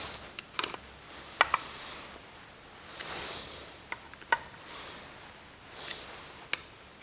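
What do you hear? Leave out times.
Screwdriver turning the retaining screws that fasten the throttle body to the main body of a Rochester four-jet carburetor.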